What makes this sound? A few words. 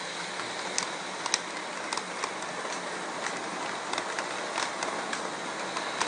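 model train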